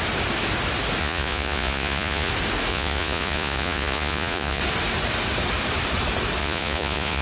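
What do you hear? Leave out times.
Steady rain falling on leafy shrubs, an even hiss with no single drops standing out.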